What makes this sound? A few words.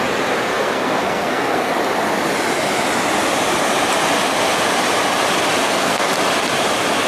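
waterfall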